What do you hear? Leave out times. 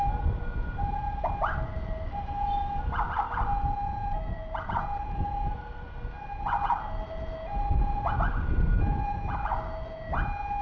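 Ambulance siren sounding a repeating pattern of stepped high and low notes.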